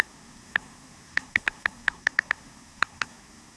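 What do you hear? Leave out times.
Android on-screen keyboard key-press clicks: about seventeen short, sharp clicks in uneven bursts as a short phrase is typed.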